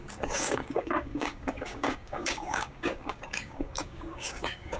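A person chewing a mouthful of crispy pork binagoongan and rice, with sharp crunching crackles about three times a second.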